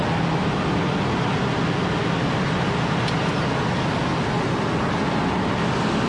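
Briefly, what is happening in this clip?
A John Deere cotton picker running steadily while harvesting, heard from inside its cab as a loud, even, low-pitched drone.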